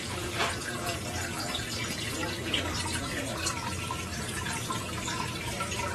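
Water in a turtle tank trickling and dripping steadily, over a low steady hum.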